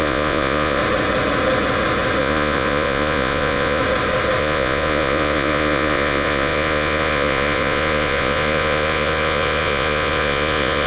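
Harsh, heavily distorted speedcore noise track: a steady wall of distortion over a rapid, even low pulse.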